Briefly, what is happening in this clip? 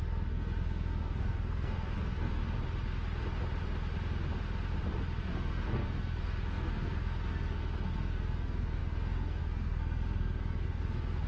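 BMW R1200RT motorcycle's flat-twin engine running steadily, with no change in pitch.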